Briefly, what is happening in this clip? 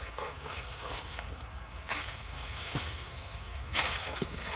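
Steady, high-pitched chorus of summer insects, with a few sharp clicks and brief rustles of fishing tackle and reeds being handled close by.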